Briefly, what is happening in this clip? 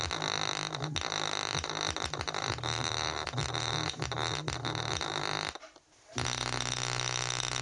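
JBL portable speaker pushing hard bass through its passive radiator.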